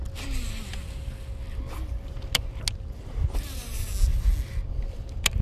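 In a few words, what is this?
fishing reel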